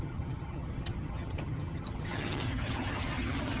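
Water running steadily through backyard pool plumbing over a low, steady hum, with a faint tone joining a little past halfway.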